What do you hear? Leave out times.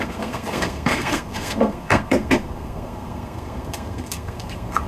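Eggs being cracked against the rim of a stand-mixer bowl and opened into cream cheese batter: a series of short, sharp cracks and taps at irregular intervals.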